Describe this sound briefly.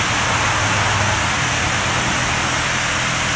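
Oasis Typhoon touchless in-bay car wash spraying water over a car: a steady hiss of spray.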